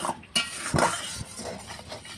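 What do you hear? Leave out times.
A spoon stirring and scraping in a pan of boiling milk with powdered milk just poured in, with irregular clinks and knocks against the pan.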